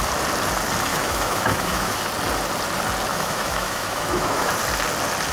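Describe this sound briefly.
Kefta meatballs in tomato sauce sizzling and simmering in a frying pan, a steady hiss, with two light knocks of a spatula against the pan.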